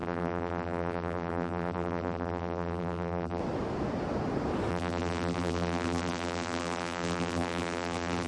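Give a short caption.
Sea water and wind: a steady rush of wave noise.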